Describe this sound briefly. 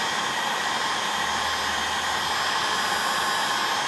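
Temperature-controlled heat gun blowing hot air steadily, a fan-driven rush of air with a faint whine.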